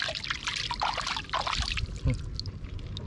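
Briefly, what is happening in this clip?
Shallow floodwater sloshing, splashing and trickling in short, irregular bursts, from wading and groping through it by hand.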